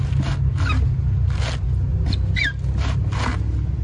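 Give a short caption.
A coconut husk being pried and torn off on a fixed steel husking spike: scattered scraping, squeaks and sharp rips of fibre, over a steady low hum.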